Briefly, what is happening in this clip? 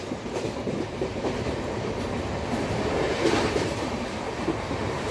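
Passenger train coach running at speed, heard through its open door: wheels rumbling and clattering steadily over the rails, with several louder bursts of clatter as they cross joints and points.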